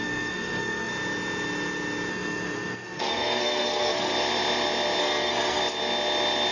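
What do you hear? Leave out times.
Automatic edgebanding machine running steadily, its motors and trimming units giving a constant mechanical hum while melamine panels feed through.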